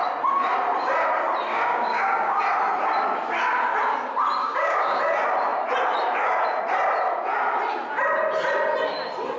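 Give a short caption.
Dogs barking and yipping excitedly almost without pause, the calls overlapping and echoing in a large hard-walled hall.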